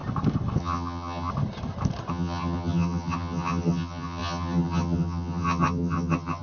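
Steel chain clinking and rattling as it is handled and hauled by hand, a run of irregular metallic clinks and knocks.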